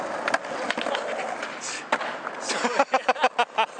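Skateboard wheels rolling on paving, with the board clacking a few times. Then, about two and a half seconds in, a man laughs hard close to the microphone in quick bursts.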